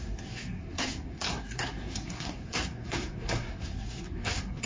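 Oracle cards being shuffled by hand: a run of faint, irregular clicks and slaps, about eight in all.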